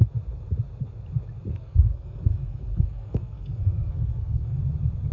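Muffled low rumbling and irregular thumps of water moving around a camera held underwater in a koi pond, with the thumps thinning into a steadier rumble after about halfway.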